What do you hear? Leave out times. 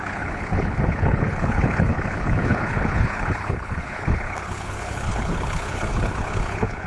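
Swaraj diesel tractor engine running steadily under load while it drives a Tata rotavator through a flooded, muddy paddy field.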